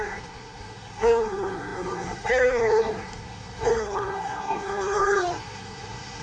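Ariégeois hound baying: long, drawn-out bays at a steady pitch, each sliding down as it ends, about four in a row. The hound is giving tongue while trailing a hare.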